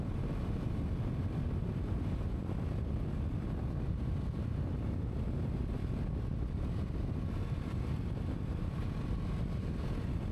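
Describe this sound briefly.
Motorcycle riding steadily along a road, its engine and tyres blended into a loud, even rumble with wind buffeting the microphone.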